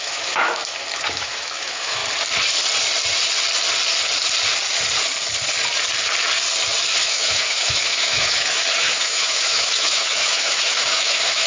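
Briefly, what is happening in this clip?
Onion, carrot and pepper frying with tomato paste in a pot, stirred with a spatula: a steady sizzle with light scraping.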